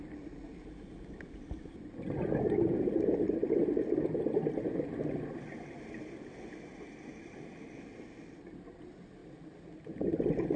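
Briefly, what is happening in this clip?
Muffled underwater sound heard through a GoPro Hero2's waterproof housing: a low rumble with louder gurgling rushes of scuba divers' exhaled bubbles.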